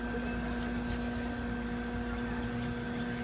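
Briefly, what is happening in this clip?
Electric potter's wheel humming steadily as it spins.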